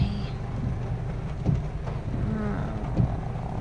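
Inside a Toyota Yaris's cabin in the rain: the low, steady drone of the small car's engine, with a soft knock about every second and a half from the windshield wipers.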